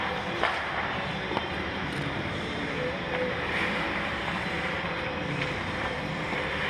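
Ice-hockey skate blades scraping and gliding on rink ice close by, with a few short sharp knocks from sticks and pucks.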